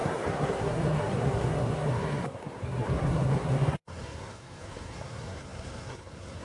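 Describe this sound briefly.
Heavy rain with wind buffeting the microphone.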